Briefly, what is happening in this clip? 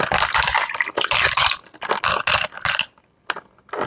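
A plastic bottle of flavored water being handled and drunk from: liquid sloshing and plastic handling noises in two stretches.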